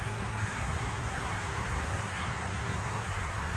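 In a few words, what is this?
ambient noise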